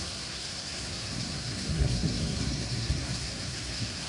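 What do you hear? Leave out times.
Steady rain hissing through a thunderstorm.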